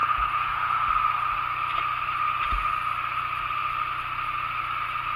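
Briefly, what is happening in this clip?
Honda Nighthawk 250 motorcycle's air-cooled parallel-twin engine idling at a standstill while the rider tries to find neutral, under a steady hiss, with a few soft low thumps.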